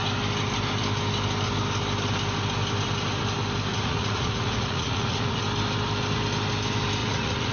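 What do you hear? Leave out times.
Fiat 480 tractor's diesel engine running steadily.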